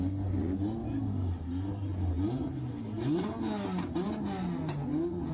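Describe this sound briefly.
Car engines at a drag strip start line being revved over and over, the pitch climbing and dropping in quick, regular blips as the cars wait to launch.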